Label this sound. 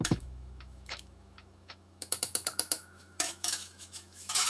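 kitchen tongs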